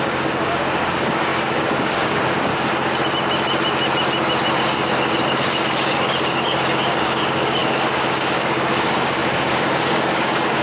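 Engine of a SIM SR-68 rigid-hull inflatable patrol boat running steadily at speed, a low, even drone over the rush of water from the planing hull.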